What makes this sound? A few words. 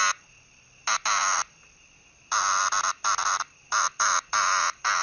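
cicada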